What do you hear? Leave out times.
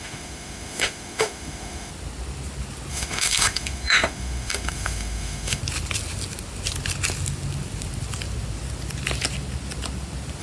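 Fingers handling a plastic sectioned container and peeling modelling clay out of it.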